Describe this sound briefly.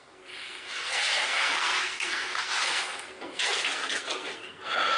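A person breathing heavily in a string of loud exhales and in-breaths after a long climb.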